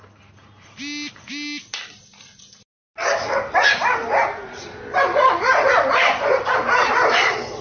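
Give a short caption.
Dogs barking.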